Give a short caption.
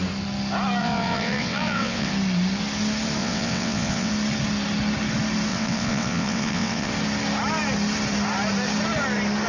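Pulling-tractor engines at full throttle dragging a weight-transfer sled.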